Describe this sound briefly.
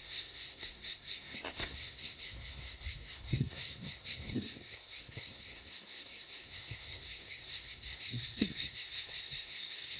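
Insects chirping in a fast, even pulse throughout, with a few soft knocks and handling sounds as dough sheets are laid in a frying pan.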